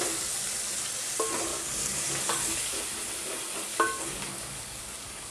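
Onions, ginger-garlic paste, green chillies, coriander leaves and turmeric sizzling in hot oil in an aluminium pot while a spoon stirs them. The spoon knocks against the pot a few times, loudest about four seconds in, and the sizzle slowly dies down toward the end.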